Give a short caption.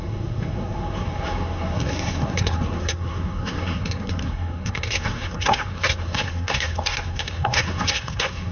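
Utensils clinking and tapping against dishes in quick, irregular strikes.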